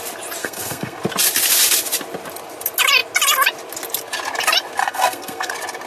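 Plastic wrap crinkling and packing tape being pulled off, with a short squealing rasp of the tape about three seconds in.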